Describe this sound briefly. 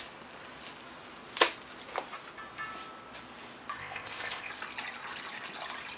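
Grape juice and dissolved gelatin stirred with a wooden spoon in a stainless steel bowl while more juice is poured in from a carton: liquid sloshing and splashing.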